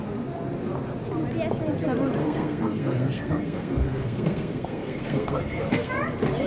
Chartres, France - The cathedral
A quiet day inside the Chartres cathedral.